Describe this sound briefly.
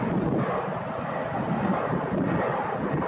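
Jet airliner engine noise, a steady rushing sound, mixed with gusty wind buffeting the microphone.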